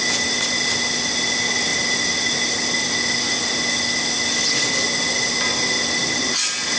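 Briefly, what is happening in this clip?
Steady hum and hiss of workshop machinery, with several fixed whining tones held throughout.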